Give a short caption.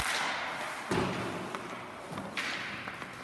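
Ice-rink practice sounds: hockey skate blades scraping and carving on the ice.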